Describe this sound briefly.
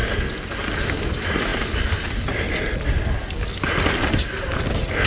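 Mountain bike ridden down a rough trail, heard from a helmet camera: tyres on dirt and rocks, chain and frame rattling with frequent knocks, and wind on the microphone.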